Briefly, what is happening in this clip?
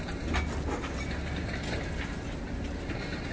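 Steel slag recycling plant machinery running: a steady low rumble from conveyors and motors.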